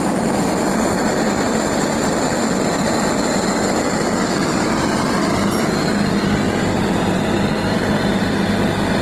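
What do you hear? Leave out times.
Homemade LPG-and-compressed-air pulse detonation engine with a water jacket and steam jets, running steadily in resonance: a loud, continuous rushing noise with a high tone held over it.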